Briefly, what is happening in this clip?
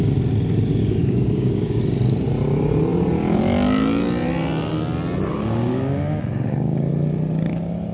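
A group of motorcycle engines idling together.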